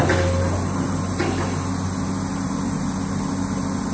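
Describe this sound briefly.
Hydraulic excavator's diesel engine running, its low drone swelling and easing in stages as the hydraulics take load.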